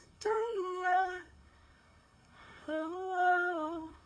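A woman's voice singing unaccompanied: two wordless, hummed phrases. The first starts about half a second in and steps down in pitch. The second comes in about three seconds in, rising and then wavering down, with a near-silent pause between them.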